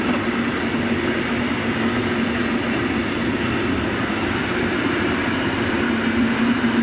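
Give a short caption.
ÖBB Railjet passenger coaches rolling past, pushed by an ÖBB class 1116 Taurus electric locomotive: a steady rumble of wheels on rail.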